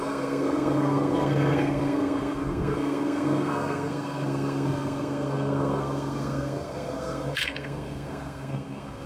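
Boat engine running steadily while trolling, a constant droning hum that eases off a little near the end. A single sharp click comes about three-quarters of the way through.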